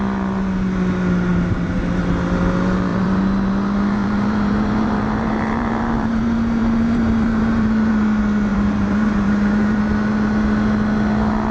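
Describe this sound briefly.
Sport motorcycle engine running at cruising speed, with wind rushing past. The engine note climbs slowly.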